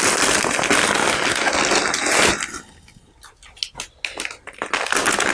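Thin black plastic bag crinkling and rustling as a wrapped package is worked out of it, dense for about two and a half seconds. Then a short hush, followed by a few lighter crinkles as the package's white wrapping is handled.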